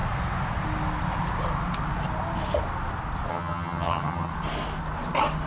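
An old Labrador retriever gives a few faint short whines, then a louder, sharper whining yelp near the end, over a steady low rumble. It is her begging, 'shouting' call for treats.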